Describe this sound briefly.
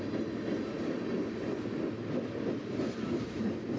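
Cars of a long CN mixed freight train (hoppers, tank cars, autoracks) rolling past: a loud, steady rumble of steel wheels on the rails.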